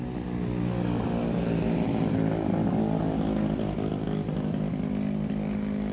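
A motorcycle engine running steadily at idle, with faint voices over it.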